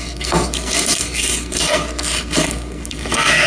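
Kitchen knife cutting a raw chicken leg quarter away from the body along the thigh bone: a sharp click about half a second in, then a series of short scraping, rasping strokes, the longest near the end.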